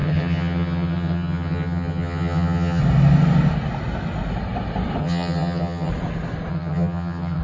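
Steady road and engine noise of a moving car heard from inside the cabin, swelling louder about two to three seconds in. A brief click near the end.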